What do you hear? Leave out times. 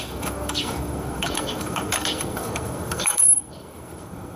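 Small metallic clicks and scrapes of a spark plug tool against the engine as a new spark plug is threaded into a motorcycle cylinder head by hand, with a few louder clinks.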